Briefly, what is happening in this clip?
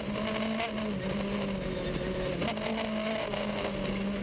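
Honda S2000 four-cylinder engine of a Fouquet four-wheel-drive rally car, heard from inside the cockpit, running hard at high revs. Its pitch dips and steps several times as the car is driven flat out on a dirt stage.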